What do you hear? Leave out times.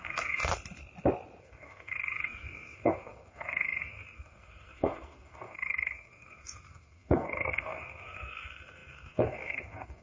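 A chorus of frogs calling at night, with repeated short trilled calls overlapping one another.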